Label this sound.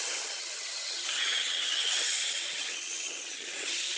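hiss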